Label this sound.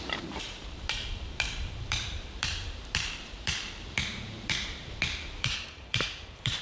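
hammering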